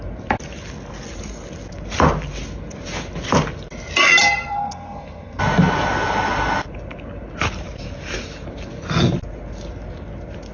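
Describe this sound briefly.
Sharp cracks and clicks as a cooked spiny lobster's shell is pulled apart by hand, and a knife cuts on a wooden board.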